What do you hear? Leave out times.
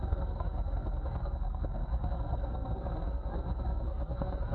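2017 BMW R1200GSA's boxer-twin engine running steadily while the bike is ridden.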